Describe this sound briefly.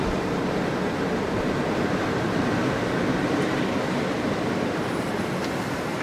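Ocean surf heard as a steady, even roar.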